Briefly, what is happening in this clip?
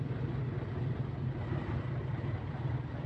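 Vehicle engine running steadily: a low, even drone mixed with road and traffic noise.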